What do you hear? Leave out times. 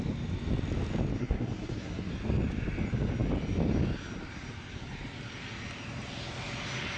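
P-51D Mustang's Packard Merlin V-12 engine running at taxi power, a loud, uneven pulsing.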